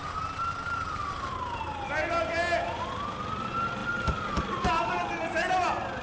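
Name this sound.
siren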